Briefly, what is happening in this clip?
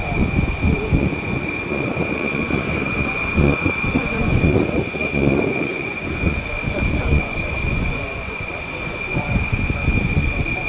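Distant USAF F-35A's Pratt & Whitney F135 jet engine running on the runway: a steady high whine over an uneven low rumble.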